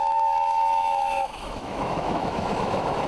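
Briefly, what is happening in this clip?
Peppercorn A1 steam locomotive 60163 Tornado sounding its chime whistle, a chord of several notes.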